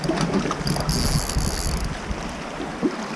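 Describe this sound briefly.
Spinning reel being wound in three short spells, a high whirr coming and going, while a hooked fish is played on a bent rod. Under it, sea water laps against the rocks and wind buffets the microphone.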